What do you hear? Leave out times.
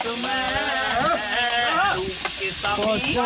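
Steady hiss from a pressure cooker heating on a portable gas stove, with people's voices talking over it.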